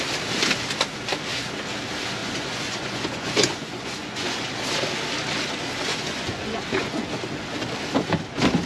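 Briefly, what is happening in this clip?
Rummaging through trash in a dumpster: plastic bags crinkling and cardboard boxes being shifted and knocked about.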